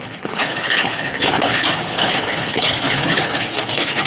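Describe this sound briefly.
Old steel fertiliser spreader dragged across a concrete yard, its frame and spinner scraping and rattling on the ground with many small clicks.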